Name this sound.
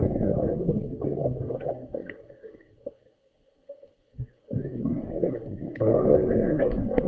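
scuba bubbles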